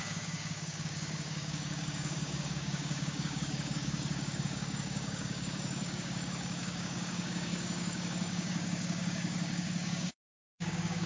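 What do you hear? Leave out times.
Cummins turbo-diesel in a Dodge Ram pickup idling steadily through a straight-pipe exhaust.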